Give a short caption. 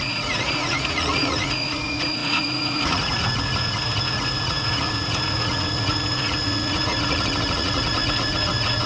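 3D printer's stepper motors whining as the print head moves, steady tones that waver and shift in pitch as the moves change speed.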